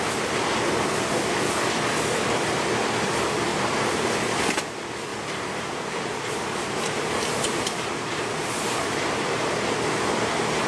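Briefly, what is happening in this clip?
Steady rushing ventilation noise, with a few faint clicks of small hardware being handled.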